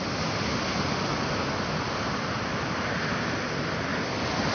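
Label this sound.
ocean waves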